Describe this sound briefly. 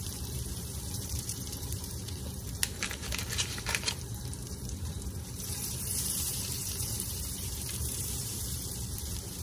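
Butter sizzling steadily as it melts and foams in a nonstick skillet, pushed around now and then with a wooden spatula.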